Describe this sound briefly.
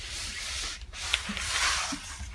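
Husky puppies tussling on a blanket.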